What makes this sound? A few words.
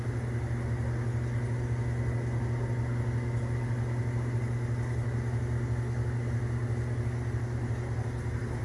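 aquarium equipment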